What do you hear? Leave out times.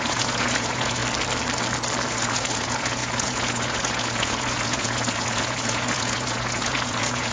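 Pot of lentil stew simmering on a stovetop: a steady, faint bubbling of many small pops and ticks.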